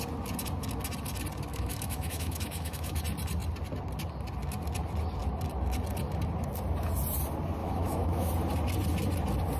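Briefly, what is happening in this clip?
Scratch-off lottery ticket being scraped, a long run of quick rough scratching strokes over a steady low hum.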